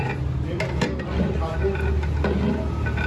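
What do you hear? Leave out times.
A metal ladle stirring thick custard and ice cream in an aluminium pot, clinking sharply against the metal at irregular moments, with voices in the background.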